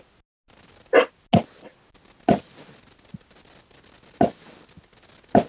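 Six short, sharp taps at uneven intervals, with quiet between them; the one about half a second in is a little longer and softer than the rest.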